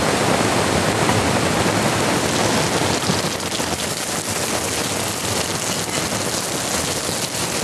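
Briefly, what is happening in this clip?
Steady rain falling together with the rush of a rain-swollen creek: a dense, even hiss whose tone changes abruptly a few times.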